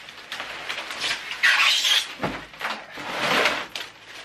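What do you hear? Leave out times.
Clear plastic wrapping crinkling and rustling, with the cardboard box scraping, in several loud bursts as a plastic-wrapped planer is pulled up out of its carton.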